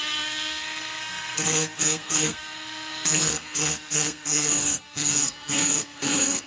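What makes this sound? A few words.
rotary tool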